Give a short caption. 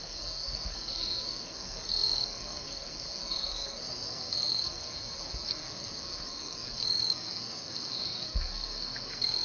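Insects calling.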